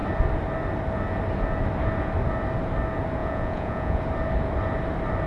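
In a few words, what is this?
train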